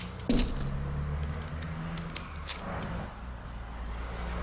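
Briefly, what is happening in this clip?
Clear tape being pulled off its roll: a few sharp clicks.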